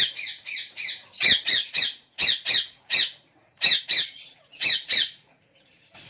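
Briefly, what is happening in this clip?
Small parrots in an aviary squawking.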